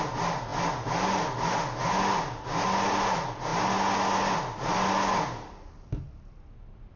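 Hair dryer's blower motor and fan running in short bursts as its speed-switch terminals are bridged by hand. The motor's whine rises and falls about ten times over a rush of air, then cuts off about five seconds in, followed by a single sharp click. The bridge is a test of whether the dryer runs on low speed with the faulty switch bypassed.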